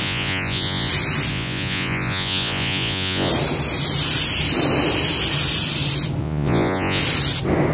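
Compressed-air paint spray gun hissing steadily while laying down the first coat of clear coat. The hiss breaks off briefly twice near the end. A steady low hum runs underneath.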